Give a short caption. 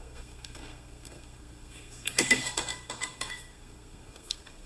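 Art materials handled on a desk.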